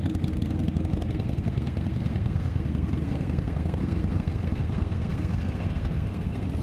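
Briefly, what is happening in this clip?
Several motorcycle engines idling and pulling away at low speed as machines ride slowly past one after another. They make a steady, fast engine beat throughout, with no hard revving.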